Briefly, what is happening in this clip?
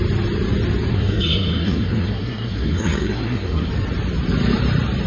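Hydraulic scissor lift lowering a loaded platform, giving a steady low hum and rumble with no breaks.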